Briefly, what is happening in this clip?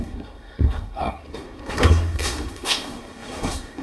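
A few irregular dull thuds and knocks.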